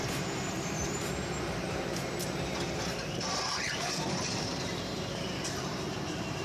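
Wheeled excavator's diesel engine running steadily while its arm works, with a louder rushing burst for about a second near the middle.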